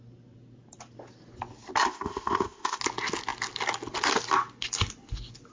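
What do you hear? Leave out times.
A 2014-15 Panini Prizm basketball hobby box being opened and its foil-wrapped packs pulled out and stacked.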